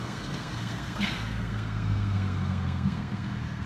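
Car engine running, a steady low hum heard from inside the cabin, swelling slightly for a second or so near the middle.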